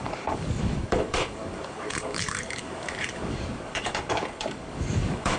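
Eggs being cracked on the rim of a mixing bowl: two pairs of sharp taps, about half a second in and again near the end, with light handling clinks between.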